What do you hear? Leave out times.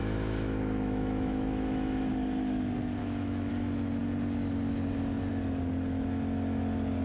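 ATV engine running under way at a steady pace.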